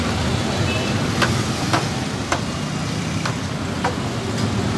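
Wooden stirring stick knocking against the rim and sides of a large aluminium pot of thick haleem, sharp knocks about twice a second, over steady street noise.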